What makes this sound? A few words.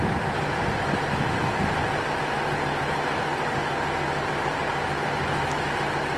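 diesel railcar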